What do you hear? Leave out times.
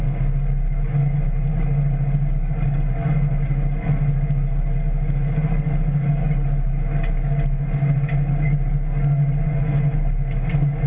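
Steady low drone and rumble of a tractor pulling a row-crop lister bar through the soil, with no change in pace.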